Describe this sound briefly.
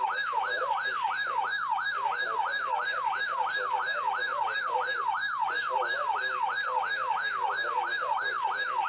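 Weather alert radio's alarm siren going off for an incoming severe thunderstorm warning.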